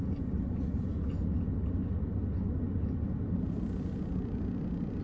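Steady low rumble of a car heard from inside the cabin, with a few faint clicks in the first second or so.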